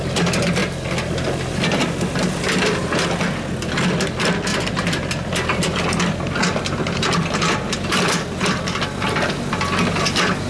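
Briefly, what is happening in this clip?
Mini crawler excavator working dirt: its diesel engine runs steadily under hydraulic load.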